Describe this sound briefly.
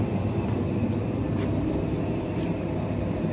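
Puffed-rice (muri) roasting machine running: a steady low mechanical hum.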